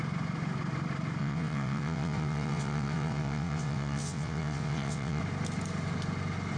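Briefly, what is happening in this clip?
Heavy off-road truck engines running under load as a GAZ-63 pulls by cable on a stuck Unimog.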